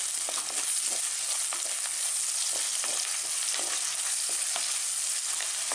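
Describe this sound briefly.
Small onions (shallots) sizzling in hot oil in a clay pot.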